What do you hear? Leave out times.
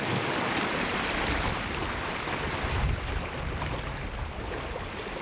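Wind buffeting the microphone in gusts aboard a sailing yacht moving fast through choppy sea.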